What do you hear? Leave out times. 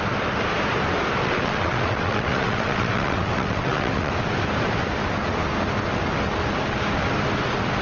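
DJI Phantom 2 quadcopter's motors and propellers whirring, mixed with wind rushing over the on-board GoPro's microphone.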